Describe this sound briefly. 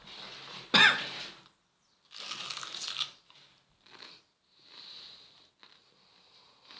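Someone eating a whole raw onion: crunching bites and chewing.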